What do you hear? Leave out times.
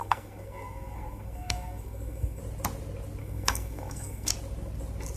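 Irregular light clicks and taps of hard plastic as stationery pieces are worked out of a moulded plastic insert tray and handled.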